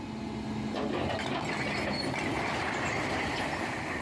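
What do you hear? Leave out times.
Dump truck's diesel engine running and rising and falling in pitch as the hydraulic hoist tips the bed, with a load of fired bricks sliding off and clattering onto the pile.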